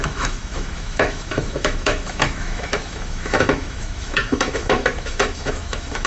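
Irregular sharp clicks and taps of a screwdriver working the screws on a mixer grinder's plastic motor base, while the grinder is being opened to check its motor windings.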